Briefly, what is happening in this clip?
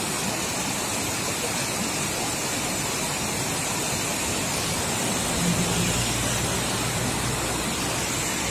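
Rushing white water of a swollen, muddy mountain river pouring through rapids and over a weir.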